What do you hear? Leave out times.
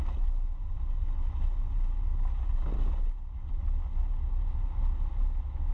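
Toyota AE86 Sprinter driving along, heard from inside the cabin.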